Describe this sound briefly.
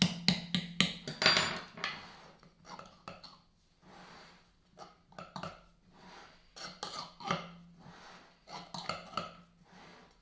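Knife trimming excess pie-crust dough against the rim of a pie plate on a wooden board.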